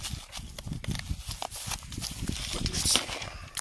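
Irregular rustling, scraping and knocking handling noise close to the microphone as fingers rub over a nylon plate carrier cover and the camera is moved.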